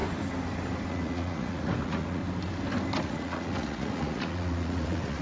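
Large Caterpillar hydraulic excavator running steadily at a dig site, its diesel engine giving a low steady hum, with several sharp knocks from the working machine.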